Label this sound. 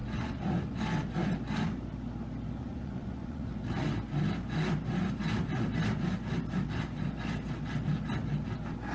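hand saw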